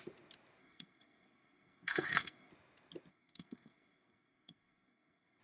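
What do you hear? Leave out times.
Sparse, irregular clicks and taps of a computer mouse and keyboard.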